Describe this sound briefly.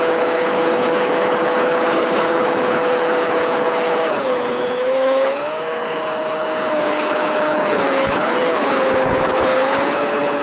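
Radio-controlled model airplane's motor and propeller heard from on board, a steady high whine that dips briefly in pitch several times as the throttle changes.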